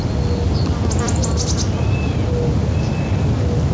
Morasko, Poligonowa Road - at the pond
Polska, European Union, 25 April 2013